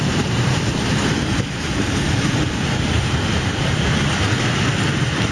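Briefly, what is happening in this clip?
SNCF BB 26000 electric locomotive approaching and passing close with a long freight train of cereal hopper wagons.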